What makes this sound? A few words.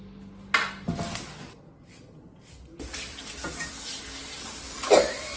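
water tap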